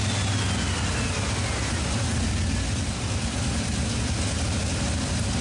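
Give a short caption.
Turbocharged 4.8-litre V8 in a pickup on a chassis dyno coming down off a pull.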